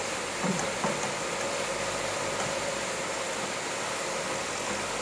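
John Deere backhoe's diesel engine running steadily over the even rush of muddy floodwater, with two short thumps about a second in.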